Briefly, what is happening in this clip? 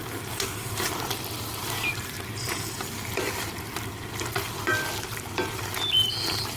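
Chopped chuck roast browning in olive oil in a Dutch oven, sizzling steadily as it is stirred, with frequent sharp clicks and scrapes of the utensil against the pot.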